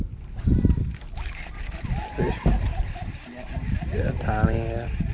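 A hooked green sunfish splashing at the lake surface while it is reeled toward the boat, over wind rumbling on the microphone, with short excited calls from the anglers.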